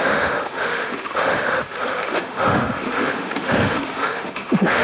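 A mountain biker's heavy breathing during a slow, hard climb, panting in and out about once a second. A couple of dull knocks come about halfway through.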